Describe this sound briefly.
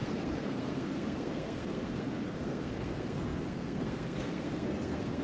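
Steady wind of a snowstorm rushing through the woods and buffeting the microphone.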